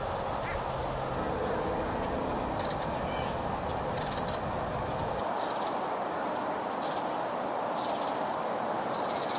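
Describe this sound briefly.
Insects droning steadily at one high pitch over a broad outdoor hiss, with a low rumble that starts and stops abruptly a few times.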